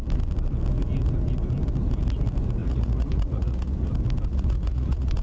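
Car driving, heard from inside the cabin: a steady low engine and road rumble with crackling wind noise on the microphone.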